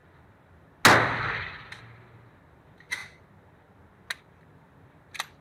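A single semi-automatic pistol shot about a second in, with a long echoing tail off the walls of the indoor range, followed by several fainter sharp cracks and clicks.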